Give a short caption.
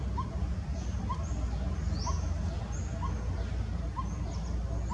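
Outdoor bird calls: short, high, falling notes at irregular intervals.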